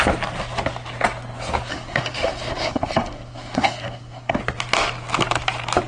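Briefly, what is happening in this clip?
A small cardboard-and-plastic toy box being opened by hand: irregular crinkling, scraping and sharp clicks of the packaging, with a few louder snaps. A steady low hum runs underneath.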